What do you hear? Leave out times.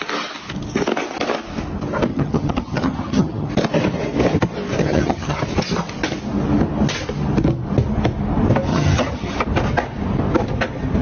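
Household items being handled and put away: a long run of clicks, clinks and knocks.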